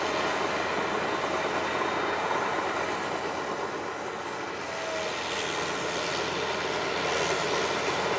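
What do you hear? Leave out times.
Crawler tractor's engine running steadily as it works.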